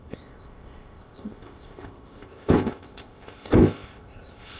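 Two loud thumps about a second apart: hands slapping the top of a large cardboard shipping box. Faint bird chirps can be heard in the background.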